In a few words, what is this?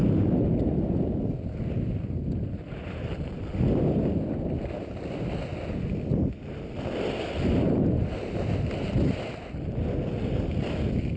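wind noise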